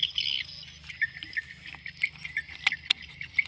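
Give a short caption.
A puppy eating and drinking from its bowls: quick wet mouth clicks and smacks.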